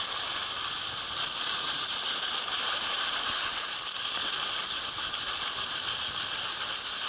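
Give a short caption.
Skis sliding over snow.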